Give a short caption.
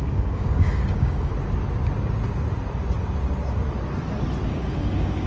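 Engine idling steadily: a continuous low rumble.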